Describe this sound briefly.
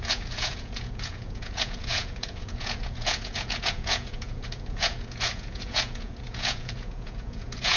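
ShengShou 8x8x8 puzzle cube being turned fast during a speedsolve: rapid, irregular plastic clicking and clacking of layer turns, coming in quick flurries separated by brief pauses.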